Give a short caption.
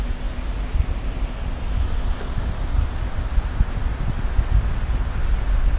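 Large aquarium's pumps and circulating water: a steady hiss with a faint hum and an uneven low rumble.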